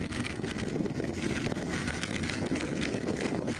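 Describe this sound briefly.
Steady rumble of a bicycle rolling slowly over rough, patched asphalt, with wind on the microphone and many small rattles and bumps.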